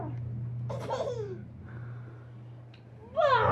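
A baby babbling and laughing in short squeals, the loudest near the end, over a steady low hum.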